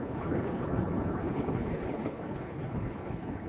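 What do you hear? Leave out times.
Steady rush of surf, with wind on the microphone.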